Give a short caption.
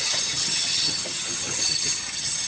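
Loaded ethanol tank cars of a freight train rolling past, their wheels squealing on the rail in several high, shifting tones over the steady rolling noise.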